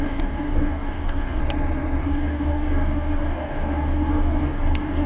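Car engine and road noise heard inside the moving car's cabin: a steady low rumble with a hum, and a few faint ticks.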